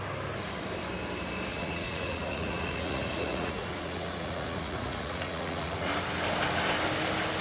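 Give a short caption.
Heavy diesel demolition machinery running steadily with a low drone.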